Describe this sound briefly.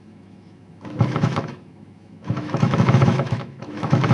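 Janome 802 sewing machine stitching zigzag embroidery.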